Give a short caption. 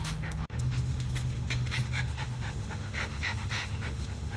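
Schnauzers panting.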